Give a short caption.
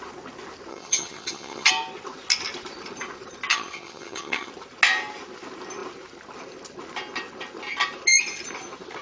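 Irregular metal clanks and chain rattles as a heated steel boiler firebox section hangs from a chain hoist and is set down onto a steel stand, over a steady low hum.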